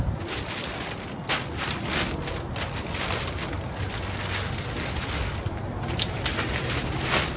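Clear plastic bag rustling and crinkling while an aluminum radiator is pulled out of it, with sharp crackles now and then and a brief low bump at the start.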